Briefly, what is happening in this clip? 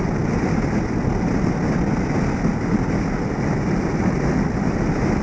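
Wind rushing over the microphone of a camera mounted on the outside of a moving car, mixed with the car's road noise.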